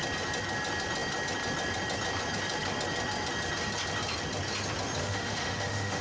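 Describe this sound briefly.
Electric steeple cab locomotive No. 298 running along street track, heard from inside its cab.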